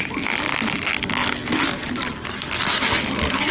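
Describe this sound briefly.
Crinkling and crunching as a McSpicy Shanghai burger, a crispy fried chicken fillet burger in its paper wrapper, is handled and eaten, in irregular bursts of crackles and clicks.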